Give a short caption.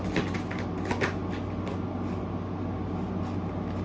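A tarot deck is shuffled by hand.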